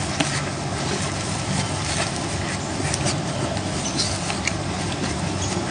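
Two dogs, a husky-type dog and a large black long-haired dog, play-fighting: faint scuffling with scattered small clicks and ticks. Underneath is a steady hiss and a low hum.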